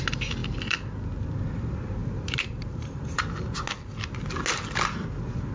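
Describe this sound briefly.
A small clear plastic case being handled and snapped, with rusty metal parts clinking in a cardboard box: a scatter of sharp, irregular clicks and ticks.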